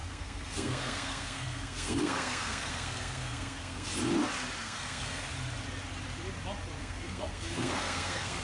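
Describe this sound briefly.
Chrysler 300 SRT's HEMI V8, breathing through a Mopar cold air intake, running at idle. It is a steady low rumble.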